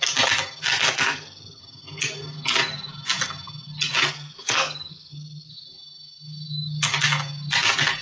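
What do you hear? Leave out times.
Computer keyboard typing in short bursts of quick keystrokes.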